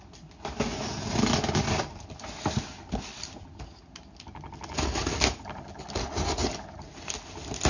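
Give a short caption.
A cardboard shipping box being opened by hand: flaps bending, cardboard rustling and scraping in irregular bursts, with a few sharp knocks and clicks.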